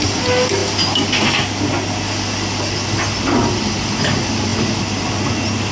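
Steady hiss with a low hum under it as a steam locomotive's tender is filled from a water column, with a few light metallic clinks about a second in and again past four seconds.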